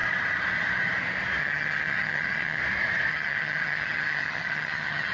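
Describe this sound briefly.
HO scale model freight train running on the layout: a steady whirring hum of the model locomotives and wheels on the track, strongest in a high-middle band, with no sharp clicks.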